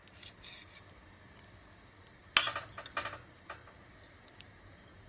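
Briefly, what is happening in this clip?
Kitchenware clinking and scraping in several clusters of short clicks and knocks. A glass baking dish is drawn off a metal oven rack and set down on the stovetop, and a metal spatula scrapes against the glass dish as it cuts into baked pasta.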